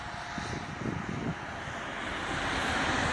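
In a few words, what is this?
train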